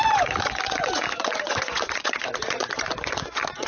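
A small group of people clapping, with a loud high 'woo' cheer at the very start; the clapping carries on more quietly after the first half second.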